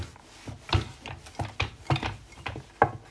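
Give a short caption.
A knife dividing bread dough on a wooden board, with sharp knocks of the blade and dough against the wood.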